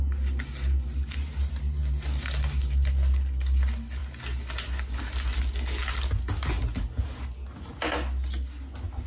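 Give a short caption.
Bubble wrap crinkling and crackling as it is handled and pulled off a wrapped wine glass, in irregular scattered crackles.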